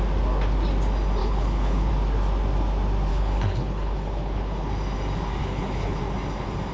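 Passenger train running, heard from inside the carriage: a steady deep rumble from the wheels and running gear, with a light knock about three and a half seconds in.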